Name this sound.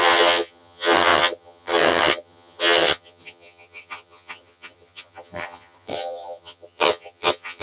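noodle slurping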